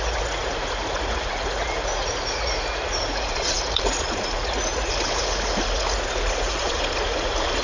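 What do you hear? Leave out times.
Shallow stony river running over a riffle, a steady rush of water. A few sharp clicks are scattered through it.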